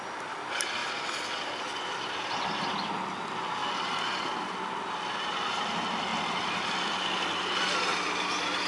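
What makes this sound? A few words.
RC truck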